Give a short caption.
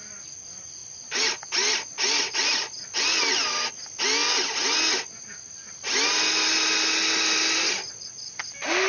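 The electric gear motors of a Huina RC excavator whining in stop-start bursts as the boom, arm and bucket move.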